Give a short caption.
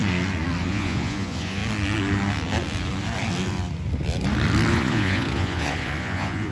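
Several motocross bikes racing on a dirt track, their engines revving up and dropping back again and again as riders accelerate, shift and corner, with one bike passing close by and others running farther off.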